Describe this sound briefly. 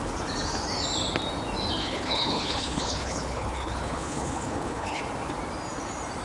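Birds chirping and calling against a steady outdoor background hiss.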